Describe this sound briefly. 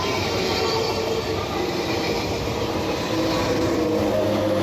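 Z2N double-deck electric commuter train passing along the platform.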